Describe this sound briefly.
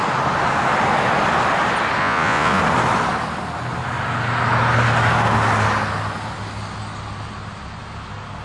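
City street traffic: about four cars pass one after another, each swelling and fading, with a low engine hum under the last pass.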